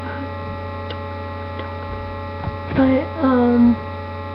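Steady electrical mains hum with several faint steady higher tones. About three seconds in, a girl gives a short closed-mouth "mm-hmm" in two falling notes.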